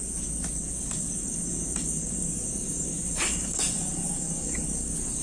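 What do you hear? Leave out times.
Insects buzzing steadily in a high, even drone, with a few short bird chirps now and then.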